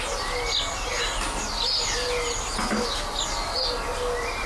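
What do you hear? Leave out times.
Songbirds chirping and calling throughout, many short repeated chirps, over a steady background hiss. A few sharp clicks cut through.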